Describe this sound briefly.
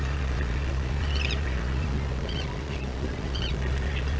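Steady low drone of the fishing boat's engine, with about five short, high cries from seagulls overhead.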